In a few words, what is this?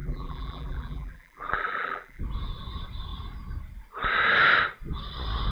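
breathing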